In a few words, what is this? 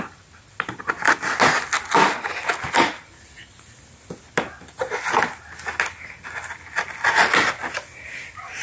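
box cutting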